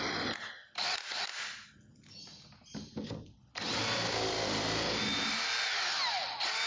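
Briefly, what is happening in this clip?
Stanley SBH201 18 V brushless cordless hammer drill boring a 35 mm Forstner bit into plywood, the motor running smoothly under load.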